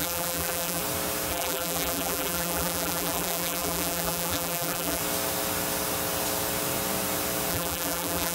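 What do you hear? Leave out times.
Steady electrical hum with a few fixed tones over an even hiss. This is room tone through the microphone system, with no other event standing out.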